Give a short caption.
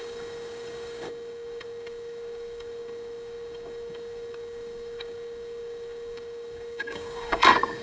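Small handling sounds from fly tying at a vise: a few sharp clicks.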